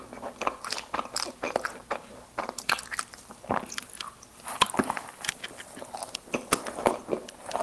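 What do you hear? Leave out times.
Close-miked eating of soft Krispy Kreme doughnuts: chewing and biting with many irregular sharp mouth clicks and smacks.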